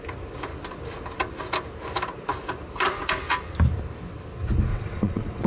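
Irregular sharp clicks and taps as the oil pan drain plug is worked loose by hand, with a few dull low knocks in the second half.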